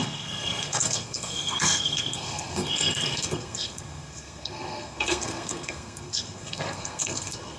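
A steel ladle clinking and scraping against a steel pot and bowl while thick soup is ladled into the bowl, with soft splashing of the soup. A few light metallic clinks with a short ring.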